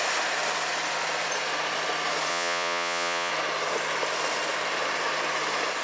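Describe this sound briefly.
Hydraulic crawler excavator travelling over gravelly sand: its diesel engine running under a rattling clatter of the steel track links.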